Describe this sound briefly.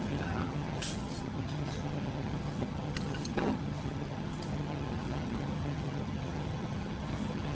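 Ramen shop ambience: a steady low hum with indistinct background voices and a few short clinks of bowls and utensils.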